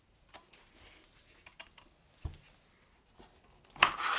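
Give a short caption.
Hands handling the plastic parts and packaging of a bench knife sharpener.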